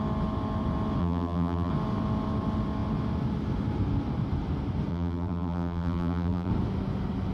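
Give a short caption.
Suzuki GSX-S750 inline-four motorcycle engine running steadily at cruising speed, with heavy wind noise on the helmet microphone.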